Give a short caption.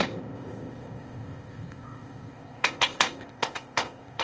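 Handheld laser welder at work on carbon steel, melting a stripped E6013 electrode core into the joint.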